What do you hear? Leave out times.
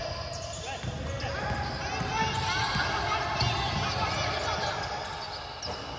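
Basketball dribbled on a hardwood gym floor, with players' shoes squeaking and their voices calling out in an echoing hall.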